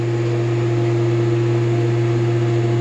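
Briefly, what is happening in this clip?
A steady low mechanical hum throughout.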